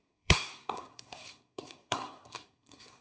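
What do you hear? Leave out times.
Spoon stirring and scraping thick, wet spice paste around a stainless steel bowl.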